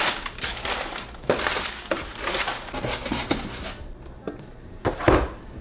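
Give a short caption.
Brown kraft packing paper crinkling and rustling as it is pulled from a cardboard shipping box, in several bursts.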